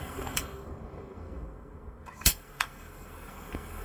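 Trigger clicks of a Glock 18-shaped pistol lighter: a faint click early on, then one sharp, loud click about two and a half seconds in, followed quickly by a softer one.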